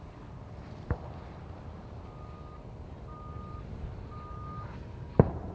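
Fireworks shells bursting with sharp bangs, a smaller one about a second in and a much louder one near the end. In between, a reversing beeper sounds three short beeps about a second apart.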